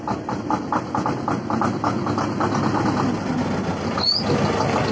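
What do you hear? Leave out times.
T-25 tractor's two-cylinder air-cooled diesel engine running.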